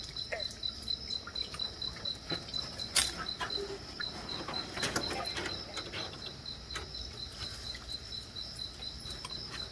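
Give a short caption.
Night pond sounds.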